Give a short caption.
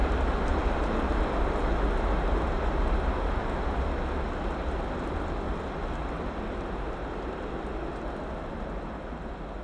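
Engine noise of a departing jet airliner, a steady deep rumble with a hiss above it, fading away evenly as the aircraft climbs out.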